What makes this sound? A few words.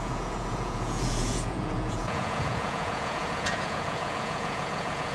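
tractor engine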